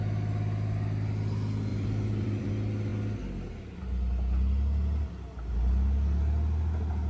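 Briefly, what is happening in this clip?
Heavy diesel engine of earthmoving machinery working under load, revving up and down so its pitch rises and falls again and again, with a few abrupt jumps in pitch.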